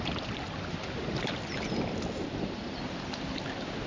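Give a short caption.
Steady wind noise on the microphone and water lapping against a concrete breakwater, with a hooked fish splashing at the surface.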